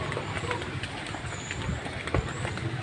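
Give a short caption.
Footsteps of several people walking on a concrete street, shoes scuffing and tapping irregularly, with indistinct voices in the background.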